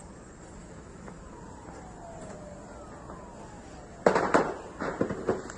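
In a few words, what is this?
building fire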